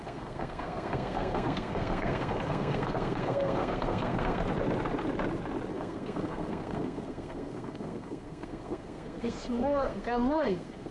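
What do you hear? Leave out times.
A column of soldiers and horse-drawn carts on the move: a dense mixed murmur of many voices, footsteps and wheels.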